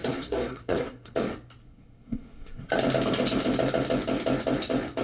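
A question wheel being spun: a few scattered clicks, then about three seconds in a fast run of ticking that stops just before the end.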